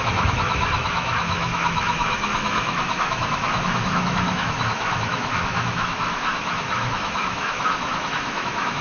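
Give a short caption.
Model trains running on the layout's track: a steady fine rattle of small wheels on rail with the hum of the locomotives' electric motors.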